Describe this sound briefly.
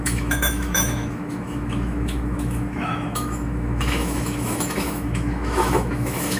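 Chopsticks and spoons clinking against bowls during a meal.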